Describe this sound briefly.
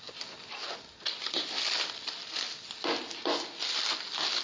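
Plastic cling film being pulled off its roll, torn and crinkled over a bowl of dough to cover it while it rests.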